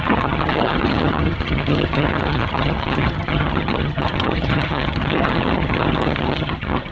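Mountain bike ridden fast over a rough dirt trail: the tyres crunch over the ground amid a dense run of knocks and rattles from the bike, which grow quieter near the end.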